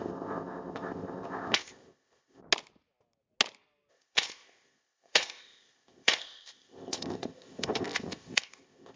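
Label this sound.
carbine gunshots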